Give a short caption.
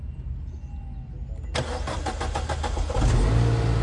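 Cold start of a 2010 Mini John Cooper Works' 1.6-litre turbocharged four-cylinder.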